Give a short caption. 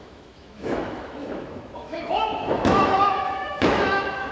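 Thuds on a wrestling ring's canvas: four impacts.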